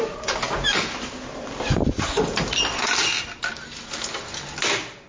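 Clicks, knocks and rattles of an old elevator's collapsible scissor gate and door being handled, with a heavier thump about one and a half seconds in.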